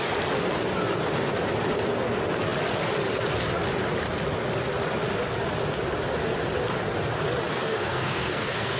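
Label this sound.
floodwater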